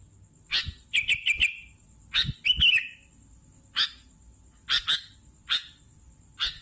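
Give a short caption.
Sooty-headed bulbul (kutilang) singing.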